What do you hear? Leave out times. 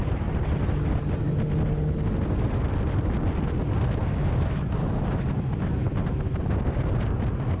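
Motorcycle engine running at a steady cruise, heavily buffeted by wind on the microphone.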